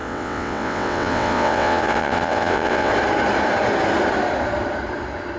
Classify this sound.
Soundscapes > Urban